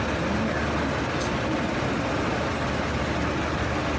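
Steady background noise of a large open hall, with faint distant voices.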